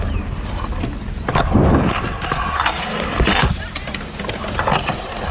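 Kick scooter's wheels rolling on concrete, a steady rumble with wind on the microphone, broken by several sharp clacks.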